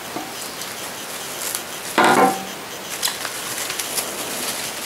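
Clear plastic cling wrap crinkling and rustling as it is stretched and tucked around a foam food tray, with faint scattered ticks and one louder, short crackle about two seconds in.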